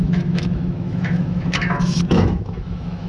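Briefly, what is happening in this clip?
Pickup truck engine idling with a steady low hum, with scattered knocks and clicks over it.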